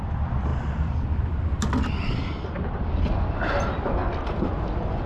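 Wind rumbling on the microphone, with several sharp knocks and clatters, the loudest about one and a half seconds in.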